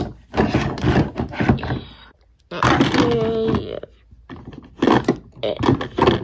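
Plastic toy cookware and toy pasta knocking and clattering as they are handled in a toy kitchen, in a run of irregular bumps.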